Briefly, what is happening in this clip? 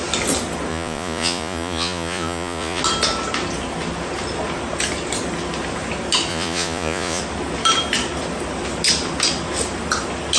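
Spoons and chopsticks tapping and scraping against bowls and a frying pan during a meal: scattered light clinks over a faint steady background.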